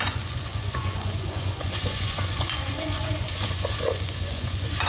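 Green paste sizzling as it fries in oil in an aluminium pot, stirred with a metal spoon. The spoon clinks against the pot a few times, most sharply a little past halfway, over a steady low rumble.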